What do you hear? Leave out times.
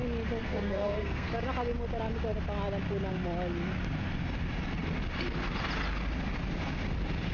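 Steady low rumble of a motorcycle riding in traffic, its engine mixed with wind on the microphone.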